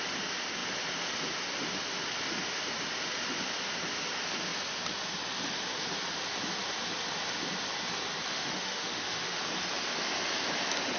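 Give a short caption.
Floodwater rushing down a storm-swollen creek, a steady loud rush of water.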